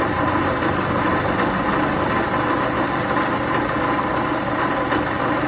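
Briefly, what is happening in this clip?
An old drill press running at a steady speed, its motor and spindle giving an even whir with a few held tones.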